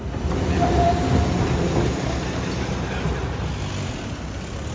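A rail vehicle rumbling past on street rails, with a brief thin high tone about a second in.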